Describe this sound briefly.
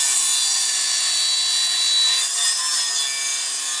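Tilting-table circular saw (Wippsäge) with its blade cutting through an oak beam.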